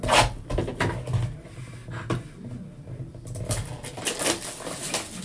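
Plastic shrink-wrap being torn and peeled off a cardboard trading-card blaster box, crinkling and crackling in short irregular spurts, then the packs slid out of the box.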